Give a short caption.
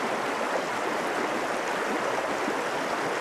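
Shallow forest stream flowing over stones and riffles: a steady, even rush of water.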